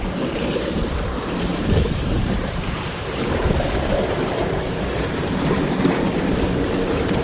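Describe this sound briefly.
Sea waves washing and breaking over the rocks of a breakwater, with wind buffeting the microphone.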